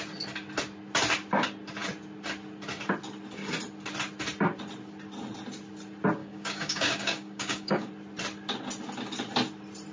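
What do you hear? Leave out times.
Crockery and cutlery being put away by hand: irregular clinks and knocks of cups, plates and metal utensils, with a low steady hum underneath.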